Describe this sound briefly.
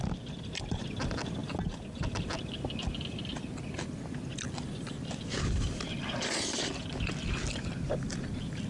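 Close-up eating sounds: a man chewing a Khmer rice crepe (banh chheav) with fresh greens, with many wet mouth clicks and smacks.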